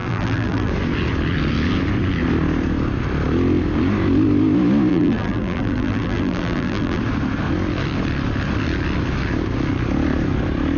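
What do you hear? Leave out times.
Motocross dirt bike engine revving up and dropping off again and again under racing throttle, running loud and continuously.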